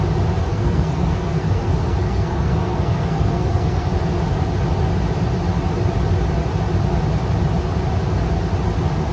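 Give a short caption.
Payne gas furnace running steadily: a low rumble with a few steady hum tones over it.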